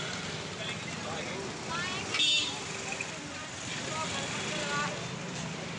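Busy night-market street ambience: steady traffic noise and a crowd of people chattering, with a short vehicle horn toot about two and a half seconds in.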